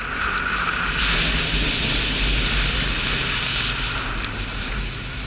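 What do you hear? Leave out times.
Motorcycle engine heard from an onboard camera at track speed, with heavy wind rush on the microphone.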